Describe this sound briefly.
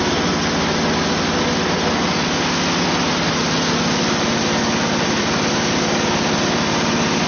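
Gas engine of a Harbor Freight portable band saw mill running steadily while its band blade saws lengthwise through an old barn beam.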